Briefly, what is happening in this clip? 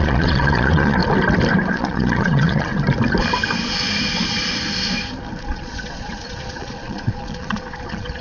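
Scuba diver breathing through a regulator underwater.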